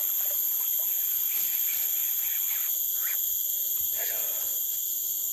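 Tropical rainforest insect chorus: a steady, high-pitched buzzing in several bands at once.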